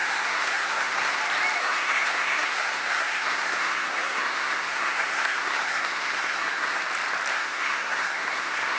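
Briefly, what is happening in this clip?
A large audience applauding, the clapping sustained at an even level without a break.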